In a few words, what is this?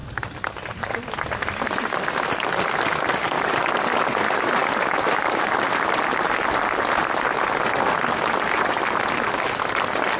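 crowd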